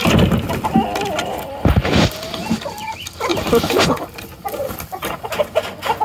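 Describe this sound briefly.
A flock of backyard chickens clucking as they come out of their coop.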